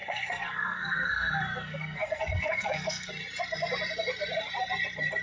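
Chickens clucking softly, in many short, quiet, irregular calls, with one low thump about two seconds in.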